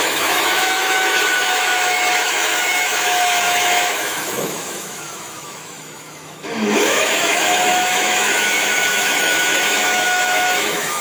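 Corded electric drill drilling holes for the wall angle, with a steady motor whine. It runs for about four seconds and winds down, then spins up again with a rising whine about six and a half seconds in and runs for about four seconds more.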